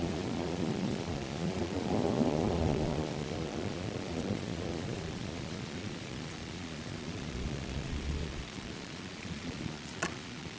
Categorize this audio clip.
Sound effects > Natural elements and explosions